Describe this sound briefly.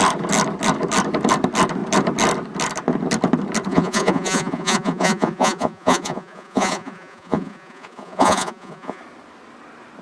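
Ratchet clicking as it turns the socket on the 8 mm bolt that holds a plastic inside door handle in the door.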